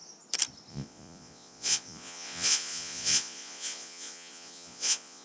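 Camera shutter firing again and again: about six sharp clicks at uneven intervals.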